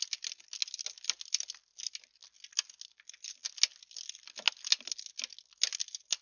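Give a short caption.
Aluminium foil crackling and pattering under small grains, an ASMR imitation of rain: a dense, irregular stream of tiny high ticks and crinkles.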